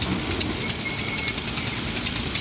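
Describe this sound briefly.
Hyundai 215 hydraulic excavator's diesel engine running steadily as it works.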